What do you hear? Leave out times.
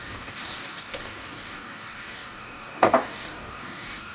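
Manscaped Lawn Mower 4.0 battery body trimmer running with a steady electric buzz as it is drawn over belly hair.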